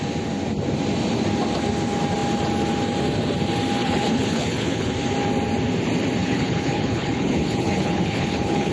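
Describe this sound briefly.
Steady roar of an airliner's jet turbine running on the apron.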